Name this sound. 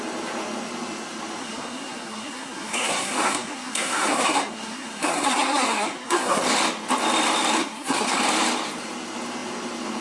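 drill press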